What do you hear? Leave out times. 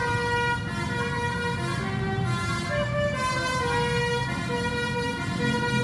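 Coach bus's basuri telolet horn playing a tune: a run of horn notes stepping up and down in pitch, some held longer, over the low rumble of the bus's engine.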